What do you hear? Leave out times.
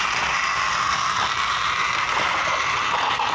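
Battery-powered Tomy Thomas toy train running on plastic track. Its single small electric motor and gears whir steadily, driving the set's loading mechanisms.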